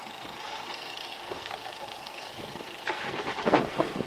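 Steady outdoor background noise, with faint voices now and then and a louder stretch of voices in the last second.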